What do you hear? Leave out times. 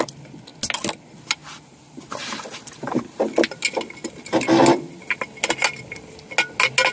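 Metal clicking and rattling as cable conductors and fittings are handled inside a metal consumer unit box.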